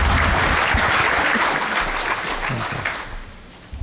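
Conference audience laughing with some clapping, which dies away about three seconds in.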